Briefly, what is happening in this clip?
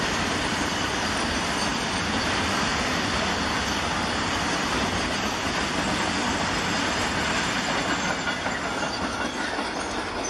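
An EMD WDP-4 diesel locomotive hauling a Shatabdi Express passes at high speed: a loud, steady rush of engine and wheels on the rails.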